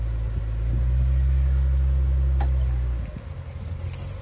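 Off-road vehicle's engine running with a deep, steady rumble. It grows louder about a second in, holds for about two seconds, then eases back. A single short click is heard near the middle.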